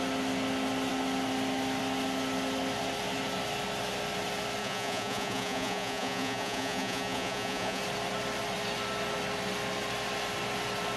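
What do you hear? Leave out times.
CNC router spindle running with a steady whine as its bit cuts an aluminum composite panel, with dust-collection suction hissing through the brush dust shoe.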